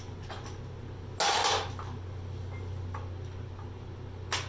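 Sharp metal clanks of a steel socket and air impact wrench being handled: two loud clanks about one and a half seconds in, a few light clicks, then another clank near the end.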